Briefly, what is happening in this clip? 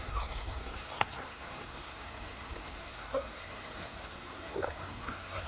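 A puppy and a larger dog play-fighting.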